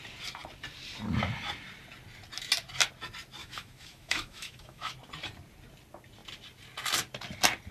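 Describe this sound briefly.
A dog scraping and tearing wallpaper off a wall with its teeth: irregular scrapes, small clicks and short ripping bursts of paper.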